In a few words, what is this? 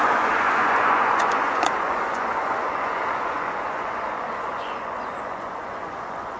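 vehicle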